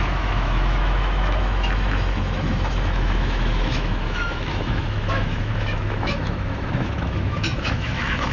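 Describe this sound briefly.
Loaded Kenworth dump truck and pup trailer pulling away, its diesel engine running under load.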